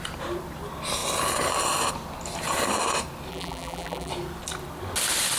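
A person slurping instant glass noodles: two airy slurps, about a second and about three seconds in, followed by a louder rushing noise near the end.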